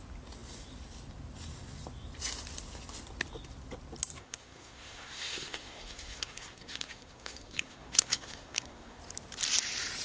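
Scattered sharp crackles and snaps of dry twigs and bark, with brief rustles, starting about two and a half seconds in and coming more often toward the end.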